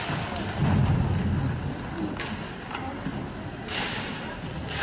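Ice hockey play: four sharp knocks of puck and sticks against the rink boards, and a heavy low thud about a second in, each with a short echo.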